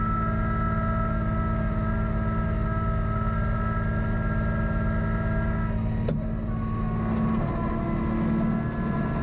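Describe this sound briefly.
Kubota B2650 compact tractor's three-cylinder diesel running at a steady speed.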